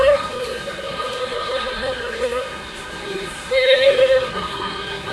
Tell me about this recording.
afternoon, crowded, christmas singer in front of dussmanns book store. steps. coins in tin can.